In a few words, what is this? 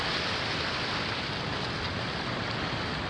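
boat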